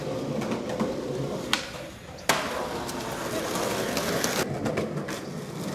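Skateboard wheels rolling over rough asphalt, with sharp clacks of the board: one about one and a half seconds in, a louder one about two seconds in where the rolling picks up, and two close together near the end.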